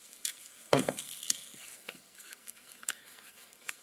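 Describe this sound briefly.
Workbench handling sounds.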